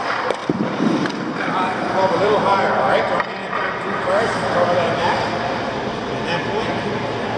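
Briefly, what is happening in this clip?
Hockey skates scraping and carving on rink ice as players move around the net.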